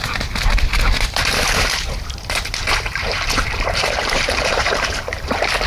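Squelching and splashing steps in wet mud and puddle water: a quick, uneven run of wet slaps and splashes, loudest in the first couple of seconds.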